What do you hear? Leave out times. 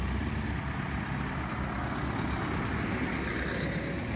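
A line of tractors driving past one after another, their engines running and tyres on the tarmac.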